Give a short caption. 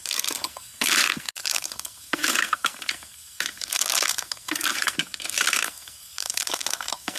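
Snail shells clattering and scraping against a metal wok as a spatula tosses them, in irregular sharp bursts.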